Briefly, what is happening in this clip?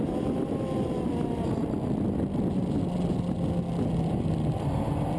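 Suzuki GSX-R 1000 inline-four sportbike at speed, heard onboard with loud, steady wind rush on the microphone.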